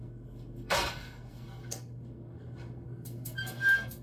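A pan set back down onto a stove burner: one sharp metal knock with a short ring about a second in, then a few light clicks and a brief high squeak near the end.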